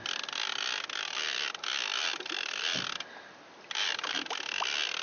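Conventional fishing reel being cranked, its gears running steadily as line is wound in against a hooked yellowtail amberjack. The winding stops briefly about three seconds in, then starts again.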